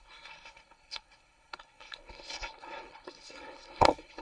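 Handling noise as paper and the camera are moved: light rustling and scattered small clicks, then two sharp knocks near the end, about half a second apart.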